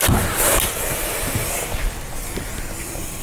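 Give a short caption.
Hose-fed steam iron pressing kurta seams, giving off short bursts of steam hiss.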